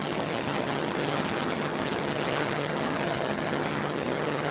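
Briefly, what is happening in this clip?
Steady rush of wind and water aboard a moving passenger boat: wind on the microphone over the hiss of the boat's wake.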